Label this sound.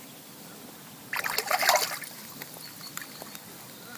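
fish splashing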